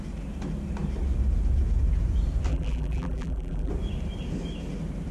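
Short high bird chirps, twice, over a steady low rumble, with faint clicks and light rubbing from a microfiber cloth being wiped over a motorcycle's painted fuel tank.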